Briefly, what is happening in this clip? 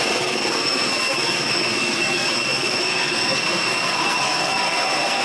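Steady outdoor background drone with a constant high-pitched whine, and faint voices murmuring in the background.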